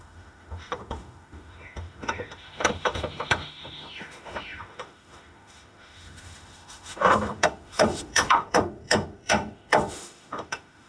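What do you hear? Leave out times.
Ratchet wrench clicking as a mounting bolt of a tractor hydraulic pump is turned down.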